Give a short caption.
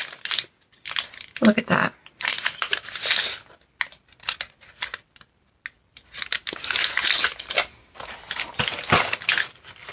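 Plastic packaging crinkling and tearing in irregular handfuls as it is handled and opened, with a few short low murmurs of a woman's voice in between.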